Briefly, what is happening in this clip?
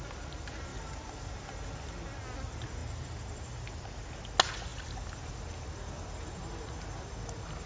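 Outdoor ambience dominated by a steady, thin, high-pitched insect drone over a low rumble.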